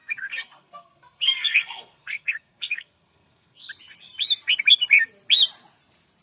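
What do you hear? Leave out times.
Red-whiskered bulbul singing: short, quick phrases of notes, one after another with brief pauses between them.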